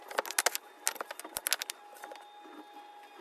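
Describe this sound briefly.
Irregular small clicks, clinks and knocks of tools and wooden pieces being handled on a workbench.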